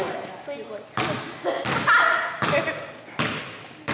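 A basketball bouncing on a gym floor, five sharp thuds about every 0.7 s, each ringing on in the hall's echo.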